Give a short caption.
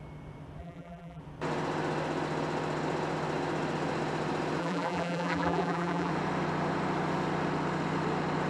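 Steady hum of an idling engine or machinery.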